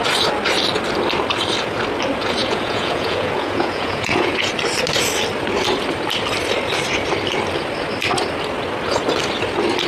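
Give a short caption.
Close-up eating sounds: chewing and mouth smacking.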